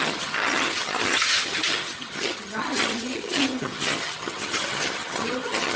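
Boots scraping and knocking on sandstone and iron rungs as a hiker climbs down a slot canyon: a string of short scuffs and knocks, with a few short low calls in the middle.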